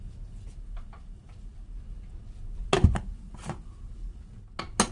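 Prestige Deluxe pressure cooker lid being set on the pot and closed: a few short metal clinks and knocks, a cluster about three seconds in and another near the end.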